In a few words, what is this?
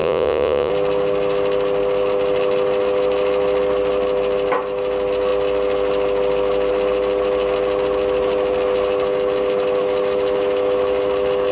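fly cutter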